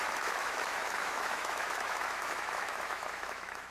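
A large audience applauding, dense clapping that gradually dies away toward the end.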